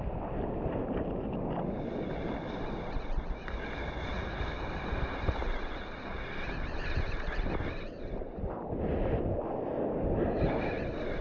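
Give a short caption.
Wind buffeting the microphone over water splashing and lapping against a stand-up paddleboard as it is paddled through chop.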